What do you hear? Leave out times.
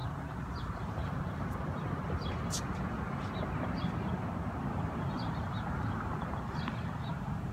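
Outdoor ambience between tennis points: a steady low rush of wind on the microphone.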